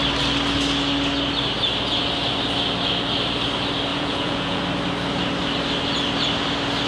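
Steady chorus of peeping from thousands of young pullet chicks in an aviary poultry house, over a steady low machine hum.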